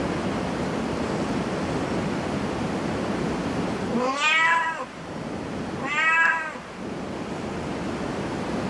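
Domestic cat meowing twice, about two seconds apart, each meow rising and then falling in pitch, over a steady background hiss.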